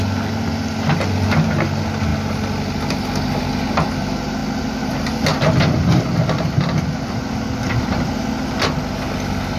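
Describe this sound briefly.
Backhoe loader's diesel engine running steadily under load as its rear bucket digs into rocky earth, with scattered sharp knocks and scrapes of stone against the bucket.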